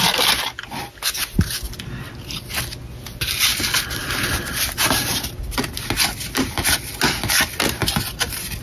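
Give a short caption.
The wax-paper wrapper of a 1986 Topps baseball card pack crinkling and tearing open.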